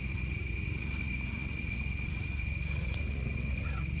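An engine running steadily: a low, pulsing hum with a thin, steady high-pitched tone over it. There is a single sharp click about three seconds in.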